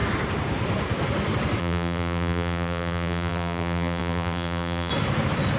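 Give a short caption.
Road traffic with a vehicle engine running close by, a steady low-pitched engine sound over general street noise.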